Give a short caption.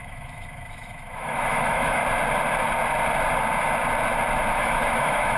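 Four-wheel drive driving over desert sand tracks and dunes, engine and wind noise heard at the bonnet.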